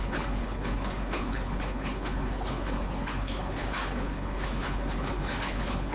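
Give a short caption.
Close-miked eating sounds of a person slurping and chewing noodles: a steady string of wet mouth clicks and smacks over a low hum.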